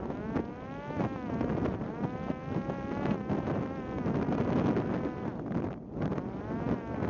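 Parrot Disco's electric pusher-propeller motor whining, its pitch rising and falling repeatedly as the throttle changes, over heavy wind buffeting on the microphone. The motor briefly drops out about five and a half seconds in.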